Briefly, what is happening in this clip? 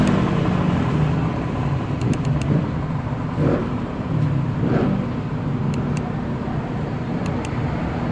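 Motor-vehicle traffic passing by.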